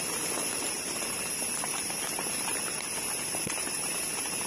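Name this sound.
forest ambience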